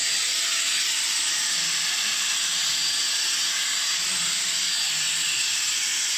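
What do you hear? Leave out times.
Deerma DX700 vacuum cleaner running steadily as its floor nozzle is pushed over a tiled floor: a constant rushing hiss of air with a faint steady hum.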